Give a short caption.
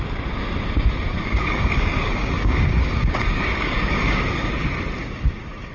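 Choppy lake water lapping and splashing close to the microphone, with scattered low knocks of small waves.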